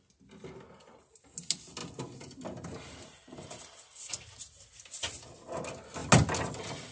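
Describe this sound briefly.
Handling noise from orange NM electrical cable being pulled and worked into a breaker panel: irregular rustling with scattered clicks and knocks.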